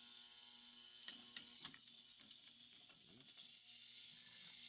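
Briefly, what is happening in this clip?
Crest CP1200D ultrasonic cleaning tank running: a steady, loud, high-pitched hiss of cavitation in glass beakers of cleaning solution, with a faint low hum underneath.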